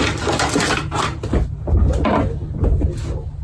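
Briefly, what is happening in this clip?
Hands rubbing and pressing glued paper wallpaper against a wall, with irregular scraping and scattered clicks.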